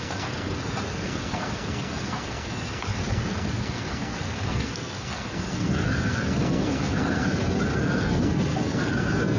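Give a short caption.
Steady rain falling.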